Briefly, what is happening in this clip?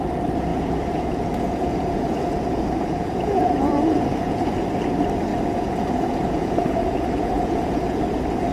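Fast-flowing river water rushing steadily past close by.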